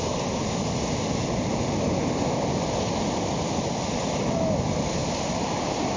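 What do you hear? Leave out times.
Ocean surf breaking and washing up the beach, a steady rush of waves.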